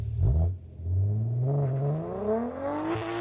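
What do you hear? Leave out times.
BMW 4 Series coupe's B58 turbocharged straight-six running with a steady low exhaust drone.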